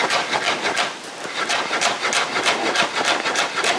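Chef's knife slicing spring onions on a cutting board: quick, regular taps of the blade striking the board, several a second.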